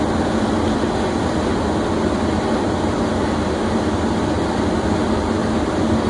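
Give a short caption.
Furnace air-handler blower running with a steady rush of air.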